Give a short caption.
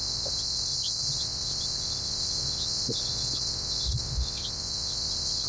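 Steady high hiss of wind and rushing water along a sailboat's hull under sail, with a couple of dull low thumps from the boat working in the waves.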